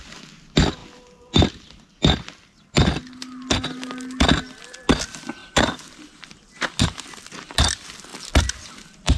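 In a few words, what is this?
tool strikes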